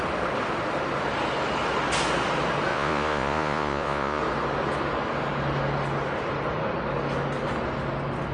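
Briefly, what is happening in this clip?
City shuttle bus pulling in to the curb and idling.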